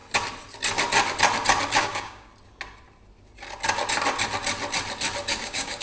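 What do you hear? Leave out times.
A fired-clay diya (earthenware oil lamp) being grated on a small handheld kitchen grater with a perforated metal blade: a steady, rapid rasping of back-and-forth strokes that grinds the clay to powder.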